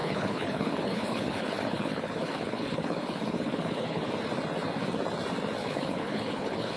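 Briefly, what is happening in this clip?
A Mil Mi-17 transport helicopter hovering low overhead, its rotors and turbine engines making a loud, steady noise that does not change.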